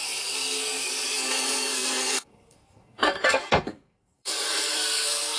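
Angle grinder with a cutting disc slicing through 6 mm steel plate, a steady high grinding that cuts off about two and a half seconds in. After a short cluster of knocks the grinding starts again at about four and a half seconds.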